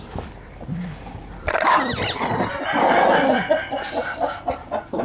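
Rubber chicken squeaky toy squawking as a poodle bites and shakes it, with one loud squawk a little over a second in, mixed with the dog's low growls.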